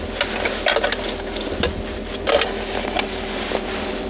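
A few faint, irregularly spaced plastic clicks and taps as an acrylic honor box of wrapped lollipops is handled.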